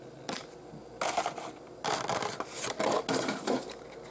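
Carded Matchbox die-cast packaging being handled: the cardboard backing and plastic blister crackle and scrape in several short bursts, the loudest about three seconds in.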